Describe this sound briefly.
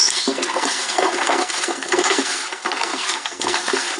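Hands tossing chunks of cut vegetables, chillies and cherry tomatoes in a stainless steel tray, a long run of soft clicks and knocks of the pieces against the metal.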